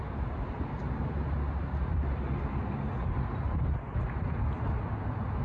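Outdoor background noise: an uneven low rumble, typical of wind buffeting the microphone, rising and falling throughout.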